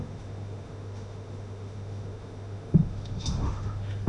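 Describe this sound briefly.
Scattered knocks and clatters of objects being handled and set down.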